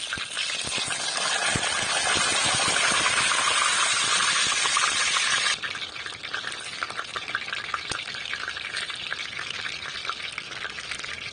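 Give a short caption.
Hot oil sizzling on a convex iron saj griddle over a wood fire as halved eggplants are laid in and fry.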